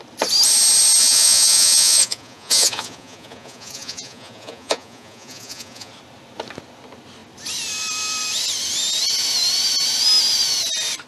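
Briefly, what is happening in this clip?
Cordless drill running in about five short bursts of high-pitched whine.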